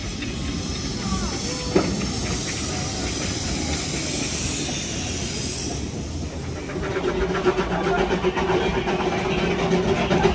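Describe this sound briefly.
Narrow-gauge steam tank locomotive hissing steam.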